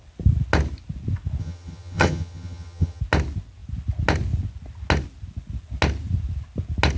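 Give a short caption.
DPMS Panther AR-15 in .223 firing semi-automatic.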